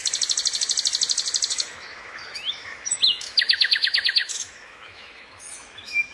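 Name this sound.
songbird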